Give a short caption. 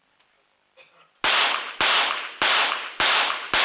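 A .22 Short rapid-fire pistol firing a five-shot series.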